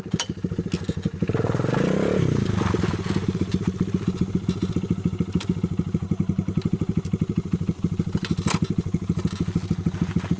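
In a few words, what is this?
dirt bike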